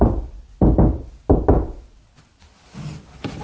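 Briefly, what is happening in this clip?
Metal floating-shelf bracket handled and set against a drywall: irregular knocks, clunks and rattles.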